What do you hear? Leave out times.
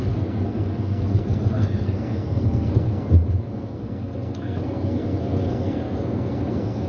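Steady low road and engine rumble of a car driving at speed, heard from inside the cabin, with a few short louder knocks.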